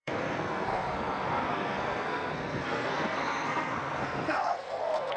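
Loud, steady rushing noise that cuts in abruptly about half a second in, with a short voice-like shout about four and a half seconds in.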